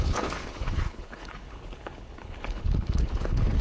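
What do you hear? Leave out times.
Wind buffeting the camera microphone over the rumble and rattle of a Kona Process mountain bike's tyres and frame riding fast down a forest trail.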